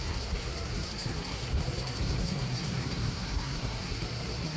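Open-air summer ambience: a steady, high-pitched insect chorus with a fast pulsing rhythm, over a low, uneven wind rumble on the microphone.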